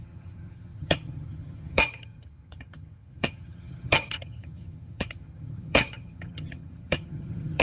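A hammer striking a long steel punch held against the bearing in a combine harvester's bearing housing, driving the bearing out: six sharp metallic clinks at uneven gaps of one to two seconds, with a low steady hum underneath.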